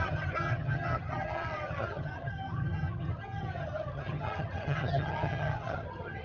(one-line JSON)
{"date": "2011-10-15 14:17:00", "description": "Occupy Brussels - Boulevard Simon Bolivar, Spanish and French protests", "latitude": "50.86", "longitude": "4.36", "altitude": "21", "timezone": "Europe/Brussels"}